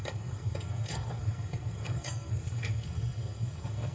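H.B. Smith cast iron gas boiler's burners firing with a steady low rumble, freshly lit after the no-heat fault. Several sharp metallic clicks and taps from tools being handled sound over it, the clearest about a second in and about two seconds in.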